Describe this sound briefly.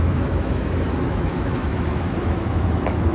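Steady low rumble of road traffic in the open air, with wind buffeting the phone's microphone.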